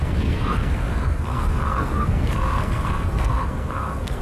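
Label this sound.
crow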